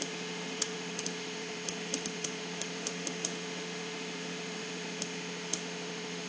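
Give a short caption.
Computer mouse clicking, a few dozen short, sharp clicks at an irregular pace as settings sliders are clicked and dragged.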